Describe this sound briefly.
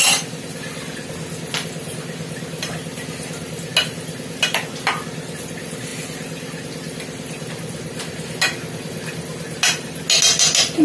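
Steel kitchen dishes, pots and utensils clattering and clinking as they are handled, in several bursts.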